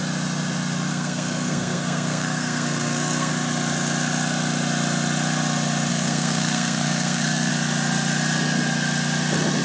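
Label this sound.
lawn mower engine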